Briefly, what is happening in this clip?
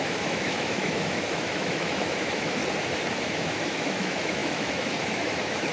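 Steady rushing of flowing river water.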